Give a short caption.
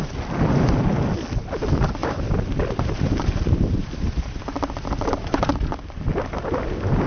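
Mountain bike riding down a rough dirt and stony forest trail: a continuous rattle and knocking of the bike over the bumps, with tyres on loose ground and wind buffeting the microphone.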